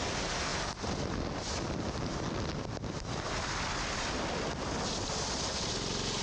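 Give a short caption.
Sprint kart engine running at speed, its note shifting as the kart goes through the lap, with heavy wind buffeting the microphone.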